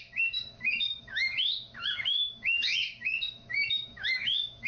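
Pet cockatiel chirping over and over, about two short rising calls a second without a break.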